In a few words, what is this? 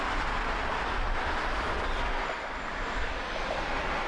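wind and traffic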